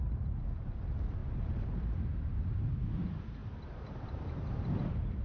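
Wind rushing and buffeting over the microphone in paragliding flight, a loud, steady low rumble that eases a little around two and a half to three and a half seconds in.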